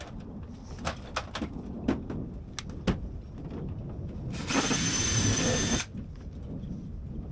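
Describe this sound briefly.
Power drill running in three short bursts.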